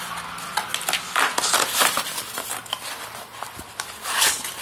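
Cardboard packaging scraping and rustling as a phone box is worked out of a snug cardboard shipping carton: a run of irregular scrapes and taps, the loudest about one and a half seconds in.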